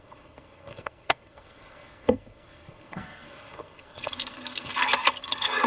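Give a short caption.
A few light clicks and one sharp knock.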